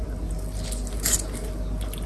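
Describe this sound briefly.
Wire whisk gently folding feta cubes into a thick egg-and-oil batter in a stainless steel bowl: faint wet squelching with light clicks, and a few louder scrapes of the wire against the metal.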